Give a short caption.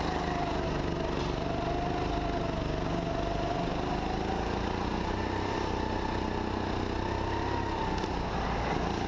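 Go-kart's motor running under the driver at racing speed, its pitch rising and falling as the kart speeds up on the straights and slows for the corners.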